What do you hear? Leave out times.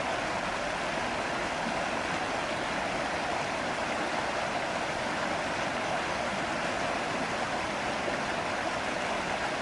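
A shallow rocky creek running over stones and small riffles: a steady rush of water with no breaks.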